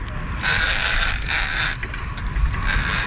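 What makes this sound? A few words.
fishing reel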